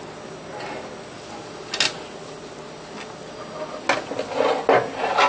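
Rusty old electric hot plate being handled and turned over, its metal body and burner plate knocking and clattering: one knock about one and a half seconds in, then a quick run of knocks and rattles toward the end.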